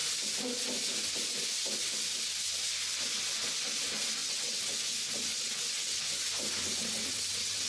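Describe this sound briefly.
Hand sanding the wooden top of a cornhole board with 220-grit sandpaper: a loud, steady scratchy rasp of rapid back-and-forth strokes, the final pass that knocks the burrs off.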